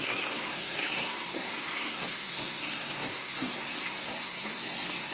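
Small electric motor of a breadboard car whirring steadily as it spins the propeller at the back.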